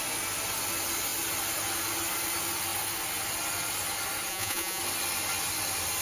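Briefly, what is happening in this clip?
Sawmill band saw running steadily.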